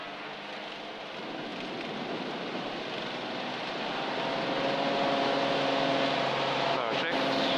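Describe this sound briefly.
Single-engine light aircraft's piston engine and propeller at takeoff power during the takeoff roll on a dirt strip, growing steadily louder.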